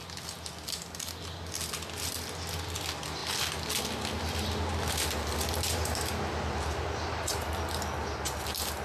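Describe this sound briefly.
Crisp iceberg lettuce leaves torn off the head and pulled apart by hand.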